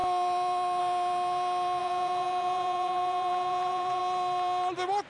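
A football commentator's drawn-out goal call: one long "gooool" shout held on a single steady note for about five seconds, breaking into rapid words near the end.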